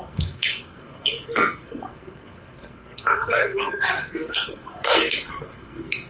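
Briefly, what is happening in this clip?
Fork and spoon clinking and scraping on a ceramic plate while cutting and picking at grilled chicken and rice.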